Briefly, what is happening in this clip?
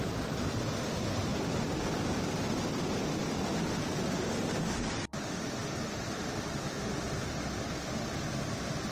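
Small waterfall pouring over rock into a pool: a steady rushing splash of water.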